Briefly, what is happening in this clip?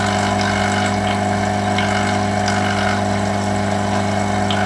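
Electric vacuum pump running with a steady, even hum, drawing down the pressure in a vacuum chamber.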